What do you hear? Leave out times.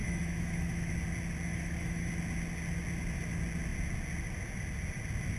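Car cabin noise while driving: a steady rumble of road and engine, with a low hum that comes and goes several times.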